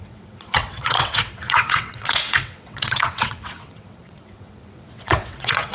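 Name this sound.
slime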